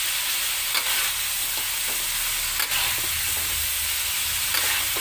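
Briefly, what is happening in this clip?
Chicken rica-rica frying in its chilli spice paste in a wok: a steady sizzle.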